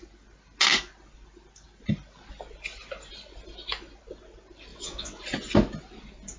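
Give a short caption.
Scattered clicks, taps and light knocks of a plastic solderless breadboard and a circuit board being handled and set down.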